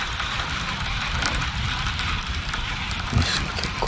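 Daiwa Tatula TW100 baitcasting reel cranked steadily on a retrieve, giving a soft, even whir.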